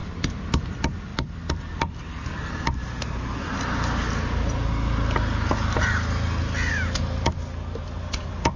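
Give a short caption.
A large broad-bladed knife knocking and scraping on a wooden chopping stump as a tilapia is scaled and cut.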